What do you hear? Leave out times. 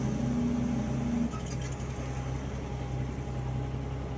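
Loaded logging truck's diesel engine running steadily on a hill road.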